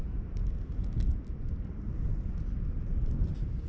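Wind buffeting the microphone: a steady low rumble, with a few faint small ticks above it.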